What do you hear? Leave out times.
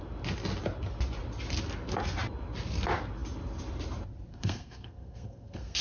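A kitchen knife cutting through cored pineapple on a plastic cutting board, with a few separate sharp knocks of the blade on the board.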